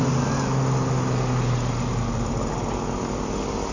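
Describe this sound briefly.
A car engine revving hard under acceleration.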